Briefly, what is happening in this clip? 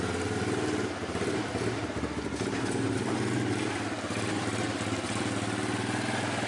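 ATV engine running at a steady speed, with an even, rapid firing pulse.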